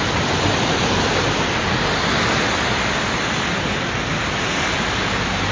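Steady rushing noise of wind and a fast rocky mountain river, heard from the open roof of a moving vehicle.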